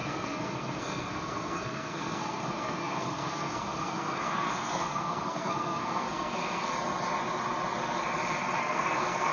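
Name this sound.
propane torch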